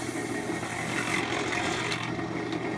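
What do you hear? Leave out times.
Small Harbor Freight 1.25 cubic foot electric cement mixer running with a steady motor hum, its drum turning a concrete mix while a hose nozzle sprays water into it.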